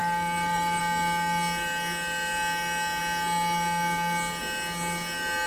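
Clarisonic sonic facial brush with a foundation brush head running against the skin of the face while blending foundation: a steady electric hum.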